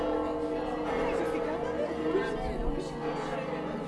Old City of Jerusalem - Greek Orthodox Processional
Encountering a Greek Orthodox processional in the crowded market of the Old City of Jerusalem. A group of priests leading with staves pounding the ground, followed by a crowd of around 100 people as the bells toll from various churches.
מחוז ירושלים, מדינת ישראל, 1 April